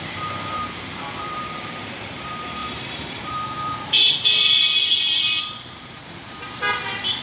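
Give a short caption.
Road traffic running steadily.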